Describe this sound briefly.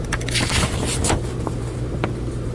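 Paper instruction booklet being handled and its pages turned.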